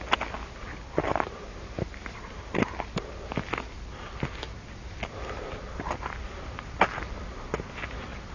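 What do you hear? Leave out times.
Footsteps on a stony dirt track, walking uphill.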